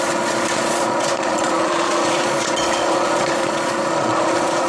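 Surface drag lift machinery running, a steady mechanical hum with several held tones. Two short sharp clicks sound about two and a half seconds in and near the end.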